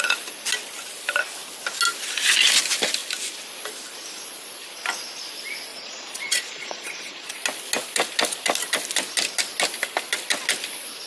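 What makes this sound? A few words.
taps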